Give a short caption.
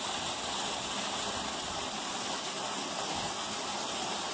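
A small creek cascading over and between boulders, a steady rush of water.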